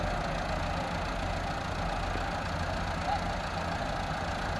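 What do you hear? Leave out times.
Diesel farm tractor engines running hard while hauling a loaded trolley stuck in mud.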